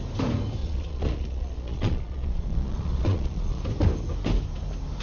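Low steady vehicle rumble with about seven sharp knocks or thumps at uneven intervals.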